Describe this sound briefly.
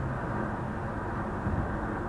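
Steady road and tyre noise of a car cruising on a highway, heard from inside the cabin.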